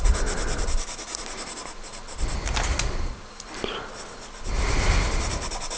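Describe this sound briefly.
Graphite pencil scratching on sketchbook paper in irregular shading strokes, with a few low bumps from the hand moving on the pad.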